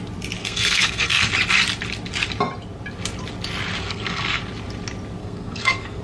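Chef's knife chopping spinach on a plastic cutting board, a quick run of about half a dozen chops. Then the cut leaves rustle as they are gathered by hand, and a single sharp clink comes near the end.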